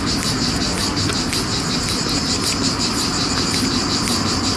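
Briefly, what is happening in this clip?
A steady chorus of insects.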